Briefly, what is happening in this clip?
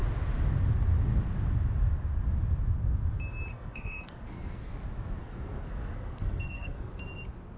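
Wind rushing over the microphone in flight, with a flight variometer beeping short steady tones.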